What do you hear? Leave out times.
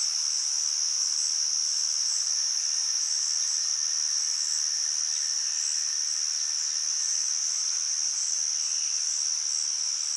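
Chorus of night insects, such as crickets, making a steady high-pitched trill with a faint pulsing shimmer above it.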